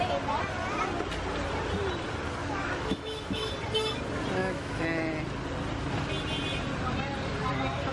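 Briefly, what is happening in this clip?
Busy street traffic.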